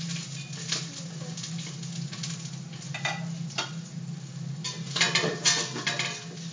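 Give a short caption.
Hot cooking oil sizzling and spattering in a stainless steel pot on a gas burner, a steady hiss, with a few sharp clinks of a metal spatula stirring against the pot.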